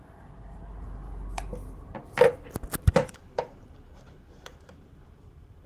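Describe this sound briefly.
Two iPod touch players being handled and set down on a wooden desk.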